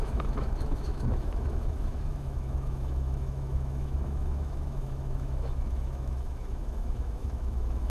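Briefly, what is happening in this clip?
Four-wheel-drive vehicle's engine heard from inside the cab as it creeps along a snowy trail, its low hum shifting in pitch a few times. Occasional knocks and rattles from the body.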